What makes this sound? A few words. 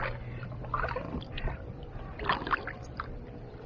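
kayak paddle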